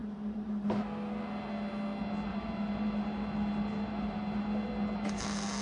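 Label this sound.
welder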